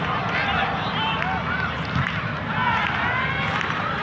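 Live soccer pitch sound: players shouting and calling to each other over a steady ambient hiss, with a few sharp knocks of the ball being kicked.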